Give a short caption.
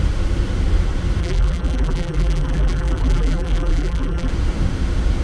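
Steady low rumble on the flight deck of a Boeing 787 taxiing, from the engines at taxi power and the aircraft rolling along the taxiway.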